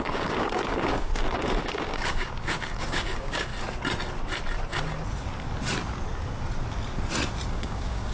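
Shovel scraping and digging into clay soil to mix in organic compost: a dense rushing pour of compost from a bag in the first second or so, then a series of short, sharp scrapes of the blade through the soil.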